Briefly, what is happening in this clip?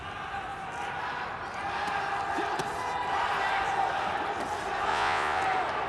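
Live arena sound of a boxing bout: a steady hum of crowd voices with shouts, and scattered dull thuds of gloved punches landing and feet on the ring canvas.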